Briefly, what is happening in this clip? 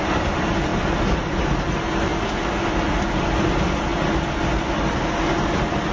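Vehicle engine and tyre noise heard from inside the cab while driving on a wet dirt road, loud and steady.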